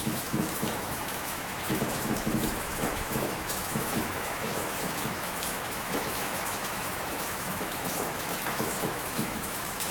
Fraissinet-de-Fourques, France - Endless rain
In a time of rain don't stop, I seek a refuge in the first barn I find. A puny dog is wandering.